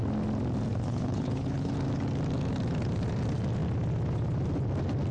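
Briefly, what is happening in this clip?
Motorcycle engine running steadily while riding, under a loud rushing noise of wind and road.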